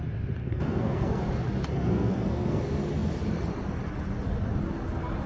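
Busy city street ambience at night: a steady rumble of road traffic and passing vehicles, heard from the sidewalk.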